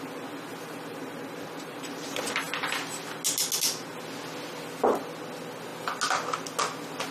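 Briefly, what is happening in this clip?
Small metal spoon scraping and tapping inside a fine mesh strainer held over a glass bowl, working powdered soap colorant through, in scattered clicks.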